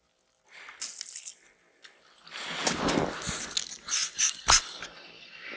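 Close crunching and rustling of winter clothing and packed snow as an ice angler moves over the hole, with a sharp knock about three-quarters of the way through.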